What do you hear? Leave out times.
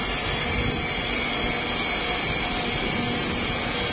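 Oil pyrolysis plant running: steady machinery noise from its motors and fans, with a steady high whine over a low hum.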